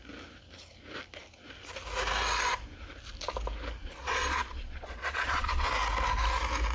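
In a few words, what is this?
spoon in frost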